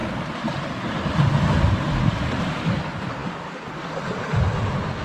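Small sea waves washing over the boulders of a rocky shore, with gusts of wind rumbling on the microphone.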